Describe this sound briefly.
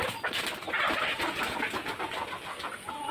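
Free-range hens clucking softly as they forage, with short repeated calls and scratching and pecking sounds.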